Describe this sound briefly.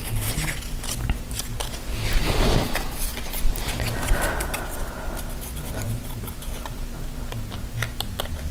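Cut cardstock pieces rustling and crinkling in the hands as they are handled and fitted together.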